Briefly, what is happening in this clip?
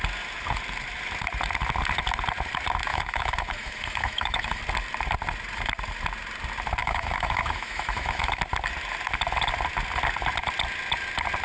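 Go-kart engine running at racing speed, its revs rising and falling through the corners, with wind buffeting the microphone.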